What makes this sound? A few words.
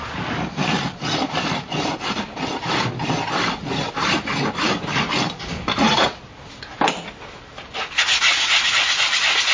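hoof rasp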